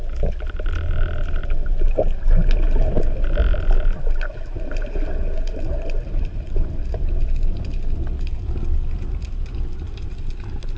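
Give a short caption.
Underwater sound picked up by a camera in its waterproof housing during a spearfishing dive.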